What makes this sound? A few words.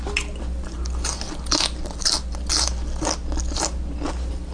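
chewing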